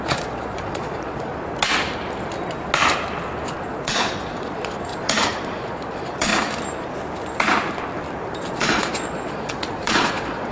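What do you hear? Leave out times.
Felling wedge being hammered into the back cut of a large tree.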